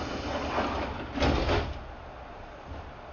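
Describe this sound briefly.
Passenger doors of a Kintetsu 2800 series train working at a station stop.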